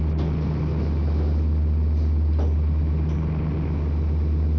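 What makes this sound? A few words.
ship engine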